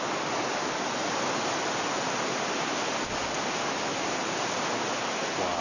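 Running water rushing steadily, a dense even noise with no rhythm or gusts.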